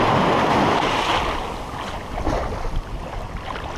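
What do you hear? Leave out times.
Small surf breaking and washing up a sandy beach.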